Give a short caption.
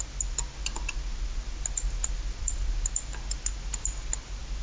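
Computer mouse clicking, many quick sharp clicks at irregular intervals, over a steady low hum.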